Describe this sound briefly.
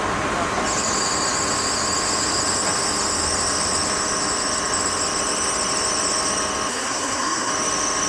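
SNCF 241 P 17 steam locomotive standing under steam, with a steady hiss of escaping steam and a low hum.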